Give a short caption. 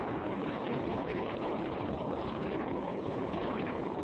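Steady wind rushing and buffeting over the microphone of a camera hanging from a kite.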